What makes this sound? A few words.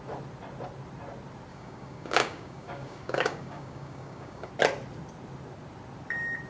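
timer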